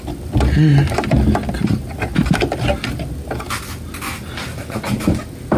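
LEGO bricks being worked loose by hand from a model: scattered small plastic clicks and scrapes as a stubborn section is pried and pulled off, with a sharper click about two and a half seconds in.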